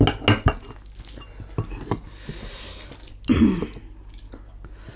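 A ceramic bowl of dal with a spoon in it set down on a wooden table: a few sharp clinks and knocks in quick succession in the first second, with a short ring. Faint handling and eating sounds follow.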